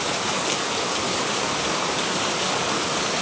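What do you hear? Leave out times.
Steady, even rain-like hiss with no rhythm or pitch, starting abruptly and holding at one level throughout.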